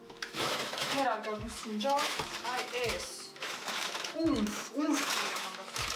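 Clattering and rustling from things being handled, a plastic food bag among them, with a few short thumps, while a woman talks at intervals.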